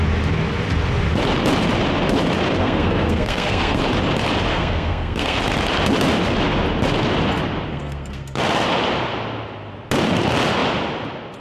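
Gunfire from a staged street battle: a dense crackle of many shots, with sudden louder bursts about every two seconds that each trail off, fading out at the end.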